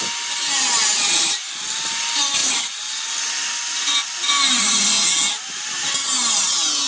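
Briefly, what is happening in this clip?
Angle grinder with a cutting disc cutting through a motorcycle fuel tank's sheet steel. It gives a harsh, loud whine that wavers in pitch as the disc bites, with several brief dips where the cut eases off. The grinder is cutting away the tank's leaking bottom so a new sheet can be fitted.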